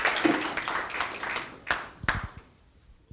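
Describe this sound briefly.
Audience applauding, the clapping thinning out to a few scattered claps.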